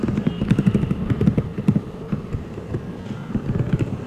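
Computer keyboard being typed on: a run of irregular short key clicks and taps.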